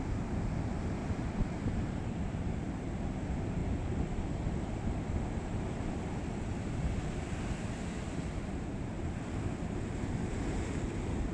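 Mediterranean surf: waves breaking and foam washing up the shore in a steady, continuous wash.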